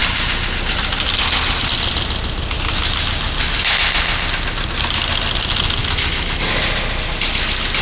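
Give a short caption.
Typing on a computer keyboard: an irregular run of key clicks in quick clusters, with short pauses between them.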